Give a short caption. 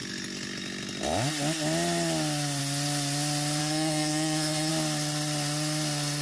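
Two-stroke petrol chainsaw making a felling cut through the base of a large eucalyptus trunk. It idles briefly.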